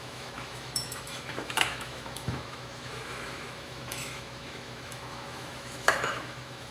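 Metal spoons and chopsticks clinking and scraping against earthenware ttukbaegi pots and stainless steel bowls while eating: a handful of separate clinks, the loudest about five and a half seconds in, over a faint steady hum.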